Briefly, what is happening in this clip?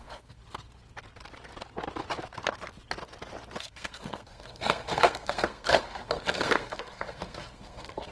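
7 mil Mylar bag crinkling in irregular bursts as a chunk of freeze-dried pulled pork is pressed down into it.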